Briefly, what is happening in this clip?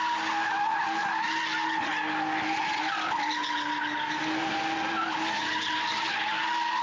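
BMW sedan doing donuts, engine held at high revs with its rear tyres spinning and screeching.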